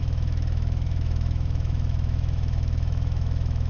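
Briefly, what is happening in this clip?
Truck's diesel engine running steadily, heard from inside the cab as an unchanging low drone.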